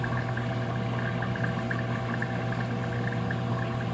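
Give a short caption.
Steady hum of an aquarium pump running, with a fine buzzing edge above the low drone.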